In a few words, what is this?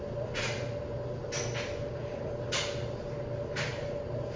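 hand handling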